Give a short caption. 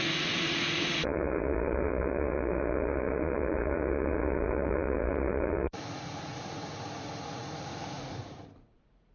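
Several small LEGO Power Functions electric motors and their red copies running without load, a steady whirring with a hum.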